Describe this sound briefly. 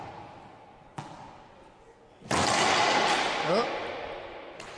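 Racquetball rally: the hollow rubber ball is struck by the racquets and cracks off the court walls.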